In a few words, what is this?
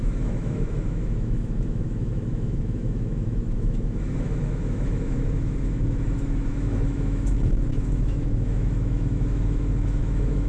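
bus engine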